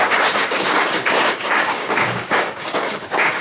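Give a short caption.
Audience applauding.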